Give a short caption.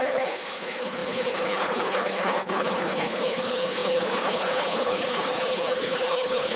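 Automated assembly-line machinery running.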